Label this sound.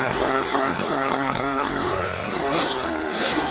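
motorcycle engine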